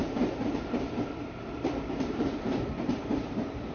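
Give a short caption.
Electric commuter trains at a platform.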